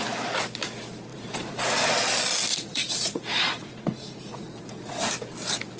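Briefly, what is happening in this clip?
A watermelon being cut and handled on a cutting board: a series of short scraping and rubbing sounds.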